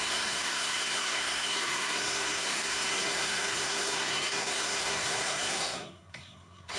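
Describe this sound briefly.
Cordless drill running into a wooden panel.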